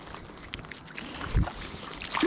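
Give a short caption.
Water splashing and sloshing in the shallows as a rope stringer of rainbow trout goes into the river. Two dull thumps.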